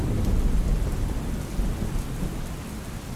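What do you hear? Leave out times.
Rain falling steadily on an umbrella.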